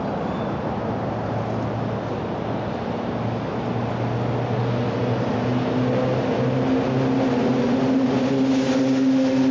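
Engine running: a steady low hum, joined about halfway by a higher engine tone that builds as the sound grows louder.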